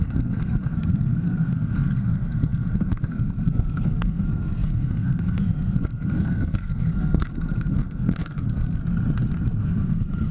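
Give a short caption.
Mountain bike riding a dirt trail, heard from a camera mounted on the bike: a steady heavy rumble of tyre and wind noise with frequent knocks and rattles from bumps in the trail.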